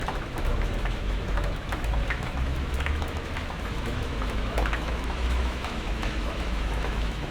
berlin, friedelstraße: unter baugerüst - the city, the country & me: under a scaffold
the city, the country & me: july 7, 2012
99 facets of rain
Berlin, Germany, 19 July